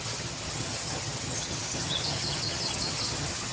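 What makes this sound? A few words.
outdoor ambience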